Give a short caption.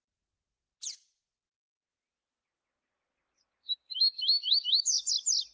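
Double-collared seedeater (coleiro) singing.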